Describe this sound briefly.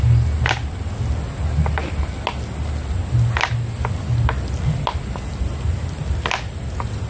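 About a dozen sharp, irregular clicks over a low rumble.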